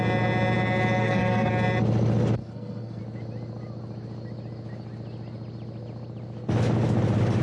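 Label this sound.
truck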